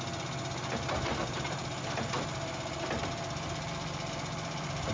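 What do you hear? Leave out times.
Iveco side-loader garbage truck at work: its diesel engine runs steadily while the hydraulic side arm lifts and tips a wheelie bin.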